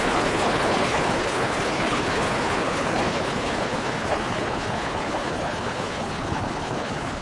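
Fast-flowing glacial mountain river rushing over rocks: a steady wash of white-water noise that eases slightly toward the end.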